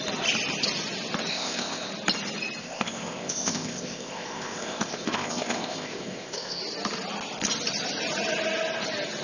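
Basketball game sounds: the ball bouncing repeatedly on the court with short shoe squeaks, over players' voices.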